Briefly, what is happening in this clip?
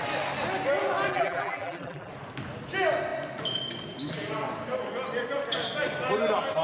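Basketball dribbling on a hardwood gym floor during live play, with many short, high-pitched sneaker squeaks scattered throughout, in a large gym.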